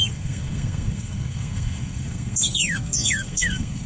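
Otter pup calling in high-pitched squeaks that drop steeply in pitch: one short squeak at the start, then four quick ones in a row from about two and a half seconds in. A steady low rumble runs underneath.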